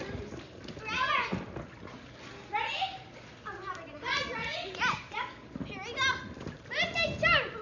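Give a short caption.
Children's voices shouting and calling out in short high-pitched bursts during play in a swimming pool, with some water splashing.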